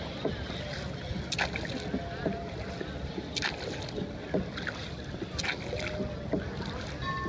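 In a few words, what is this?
rowboat oars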